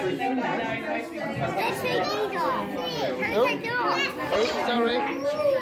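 Several children's voices chattering and calling out over one another.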